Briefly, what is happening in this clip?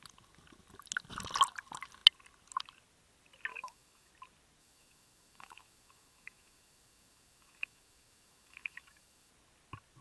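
Scattered clicks and short crackling bursts picked up by a camera underwater, irregular and separated by quiet.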